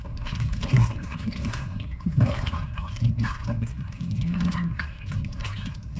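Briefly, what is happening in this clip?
Hands mixing and squeezing shiitake mushrooms with cornstarch in a metal pot, with irregular clicks and knocks against the pot.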